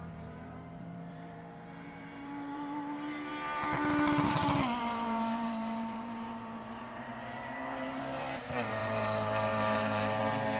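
Race car engines running at high revs on a track. The engine note swells about four seconds in and drops sharply in pitch as a car goes by, and another loud engine note follows from about nine seconds.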